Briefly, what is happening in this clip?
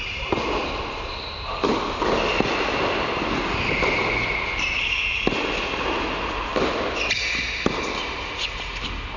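Tennis rally.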